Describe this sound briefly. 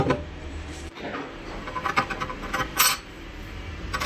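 Metal automatic transmission parts clinking and clicking as a clutch drum and its steel clutch plates are handled and fitted together, in scattered irregular clinks over a low steady hum.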